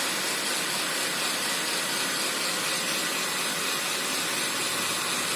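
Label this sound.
citrus juicer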